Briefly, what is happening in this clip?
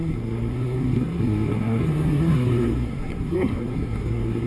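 1997 Ford F-150's 4.2-litre V6 engine accelerating hard from inside the cab, on a 0-60 run.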